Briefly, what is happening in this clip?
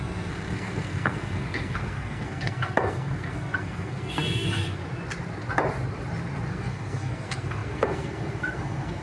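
Steady street traffic rumble.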